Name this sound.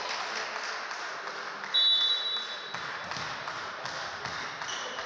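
whistle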